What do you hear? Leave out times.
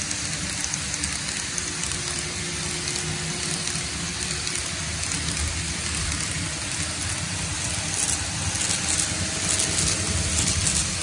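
N gauge model trains running on plastic-sleepered model track: a steady hiss and rumble of small wheels rolling over the rails.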